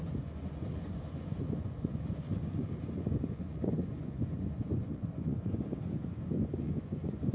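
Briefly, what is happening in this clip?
Steady low rumble of a boat's engine under way, with wind buffeting the microphone in irregular gusts.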